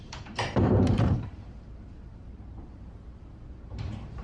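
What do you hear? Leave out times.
Interior door sounds.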